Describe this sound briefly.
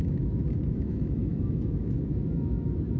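Steady low rumble of an Airbus A320neo's CFM LEAP-1A turbofan engines and rushing air, heard from inside the passenger cabin while the airliner climbs after takeoff.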